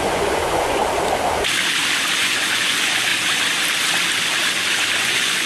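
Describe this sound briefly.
Steady rushing of a trout stream's flowing water.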